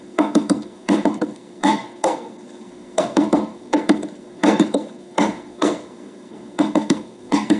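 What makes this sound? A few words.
tapping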